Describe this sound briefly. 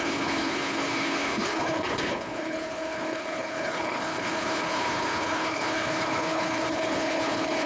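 A cart tipper's powered lift runs with a steady hum as it raises a bin loaded with about 800 pounds of paper and tips it into a stationary compactor.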